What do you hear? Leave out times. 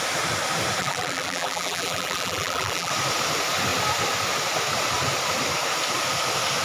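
Steady rushing of water flowing over rocks in a shallow mountain stream, an even noise that does not change.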